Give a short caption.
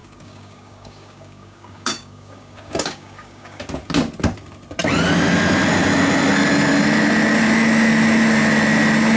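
A few plastic clicks and knocks as the motor head is fitted onto an electric mini food chopper.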